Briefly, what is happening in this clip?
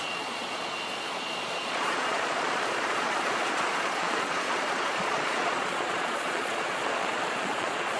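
Tall waterfall close by, a steady rush of falling water.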